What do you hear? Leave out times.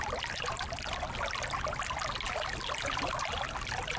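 A small mountain stream splashing down a short cascade over rocks into a pool: steady trickling and splashing water, dense with small splashes, with no change in level.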